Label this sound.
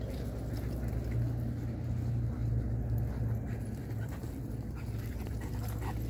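dog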